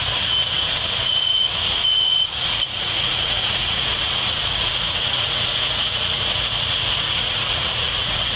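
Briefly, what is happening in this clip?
Several portable bandsaw sawmills running at once: engines and blades cutting logs, a loud steady din with a high whine over a low engine rumble.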